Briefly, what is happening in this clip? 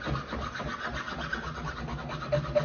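A rasp scraping rapidly back and forth over a wooden hatchet handle, shaping the wood in quick, steady strokes.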